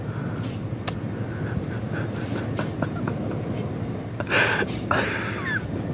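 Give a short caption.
Beach ambience: a steady rush of wind and surf.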